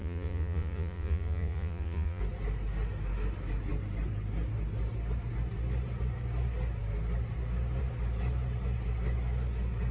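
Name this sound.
truck engine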